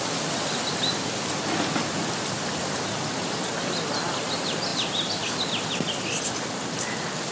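Steady outdoor hiss, with a small songbird giving a quick run of short descending chirps in the middle and a single sharp click about five and a half seconds in.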